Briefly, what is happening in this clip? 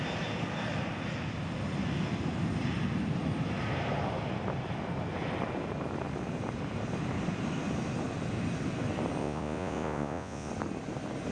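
Boeing 737-800's CFM56 turbofan engines running loud and steady at takeoff thrust.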